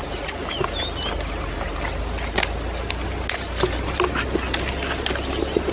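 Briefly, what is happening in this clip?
Hands and a wooden stick digging and scraping in dry, hard soil.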